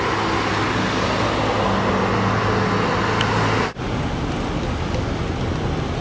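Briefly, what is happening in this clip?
Road traffic with a vehicle engine humming and growing louder.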